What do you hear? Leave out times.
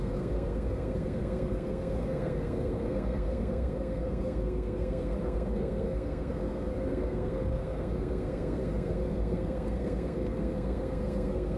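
Cabin noise inside a taxiing Airbus A320neo: a steady low rumble from the engines at taxi power.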